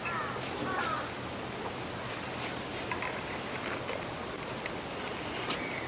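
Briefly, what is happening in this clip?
Steady high-pitched insect buzz.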